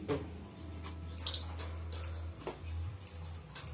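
Short, very high-pitched squeaks from a small animal, each falling in pitch, about five of them at irregular intervals. A couple of faint knocks and a low steady hum sit underneath.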